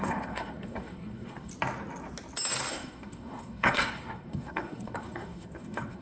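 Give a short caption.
Handling noise of small metal crochet tools: a few separate sharp clicks and taps.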